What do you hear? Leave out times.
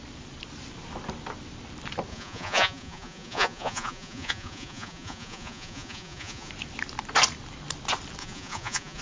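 Soapy lather in a foil tray crackling and squishing under hands, in scattered small clicks and pops.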